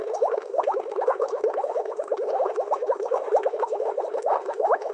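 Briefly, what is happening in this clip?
Aquarium aeration bubbling: a stream of air bubbles rising through the tank water, a steady dense crackle of bubbling.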